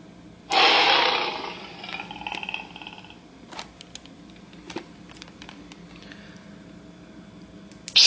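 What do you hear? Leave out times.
Lightsaber prop sound board (Plecter Labs Nano Biscotte V4) through its small speaker: a short beep.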